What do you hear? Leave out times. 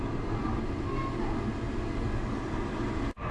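Steady running noise of the Tobu Spacia X electric train, heard inside the carriage.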